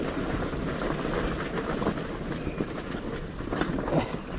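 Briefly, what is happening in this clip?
Motorcycle rolling down a stony dirt track: tyres crunching over loose rock and gravel, with the bike rattling and knocking as it jolts over the stones.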